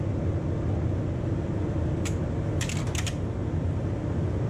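Electrical contactors in the streetcar's under-car switch group snapping shut as the controller is worked: one sharp metallic click about two seconds in, then a quick run of four clicks just after, over a steady low rumble.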